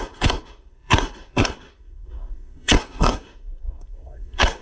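CZ SP-01 Shadow 9mm pistol fired in quick double-taps: seven sharp shots in pairs a third to half a second apart, with a second or more between pairs while the shooter moves to the next target.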